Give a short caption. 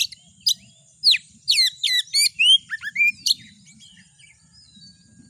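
Oriental magpie-robin (kacer) singing.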